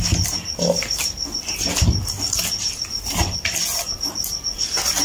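Hands kneading soft, oiled doughnut dough in a plastic bowl: faint squelches and soft bumps a second or so apart, over a faint, steady, high-pitched pulsing tone.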